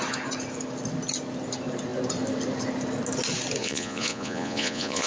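Badminton rally: sharp racket strikes on the shuttlecock, the loudest about three seconds in and near the end, with lighter ticks and scuffs from the players' footwork on the court, over a steady low hum in the hall.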